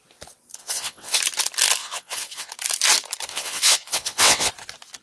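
Foil wrapper of a baseball card pack crinkling and tearing as it is opened by hand: a dense, irregular run of crackles.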